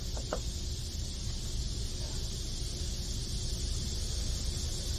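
Steady high hiss over a low outdoor rumble. About half a second in there is a light metallic clink as the scooter's CVT drive parts are handled.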